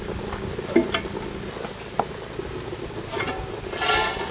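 Goat trotter soup simmering in a pot, with a few light clicks in the first couple of seconds.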